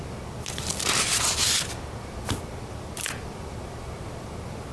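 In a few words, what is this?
cat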